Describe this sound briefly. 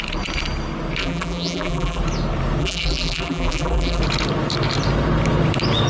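A vehicle passing along the street.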